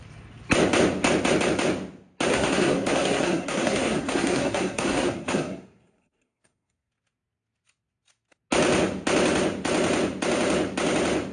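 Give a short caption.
POF CW39 rifle firing on full auto.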